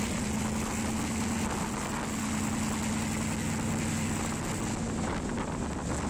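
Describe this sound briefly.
Class M2c diesel-electric locomotive running along the line, a steady engine drone over the rattle of wheels on the rails.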